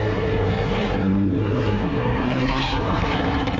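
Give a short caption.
Toyota GR86's 2.4-litre flat-four engine revving up and down hard while the car drifts, with the tyres skidding and squealing on the pavement, heard from inside the cabin.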